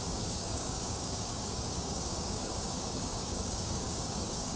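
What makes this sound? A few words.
white noise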